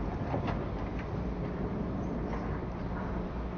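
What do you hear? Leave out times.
Hydraulic excavator's diesel engine running under changing load as it digs and swings in a river, with occasional knocks of stone against the bucket over the steady rush of water.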